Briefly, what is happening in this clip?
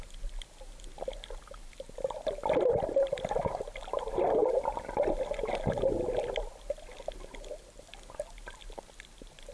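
Muffled underwater water noise: irregular sloshing and gurgling swells with occasional sudden knocks, as a diver's gloved hand moves over the seagrass bed to pick up sea cucumbers.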